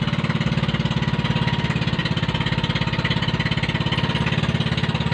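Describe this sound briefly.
Engine of a motorized bangka outrigger boat running steadily under way, a fast even chugging beat.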